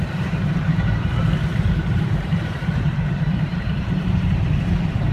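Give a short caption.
Boat engine running steadily with an even, low drone.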